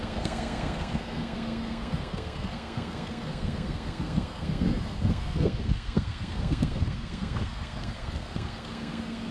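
Wind buffeting the camera microphone in gusts, a low rumble that swells toward the middle and eases off near the end.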